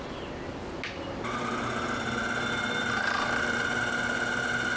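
Small benchtop lathe: a sharp click about a second in, then its motor starts and runs with a steady whine. A short scraping burst near three seconds in, as the radius cutter begins taking the corner off the spinning wooden workpiece.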